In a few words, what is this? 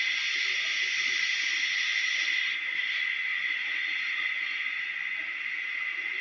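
hiss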